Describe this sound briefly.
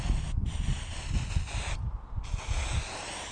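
Aerosol can of activator for two-part miter glue spraying onto a trim joint in three hissing bursts.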